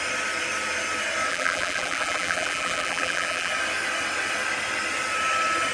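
Handheld craft heat gun blowing steadily: an even fan rush with a steady high whine.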